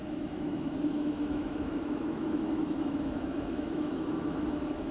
Sound effects > Vehicles
A tram passing by in Tampere, Finland. Recorded with OnePlus Nord 4.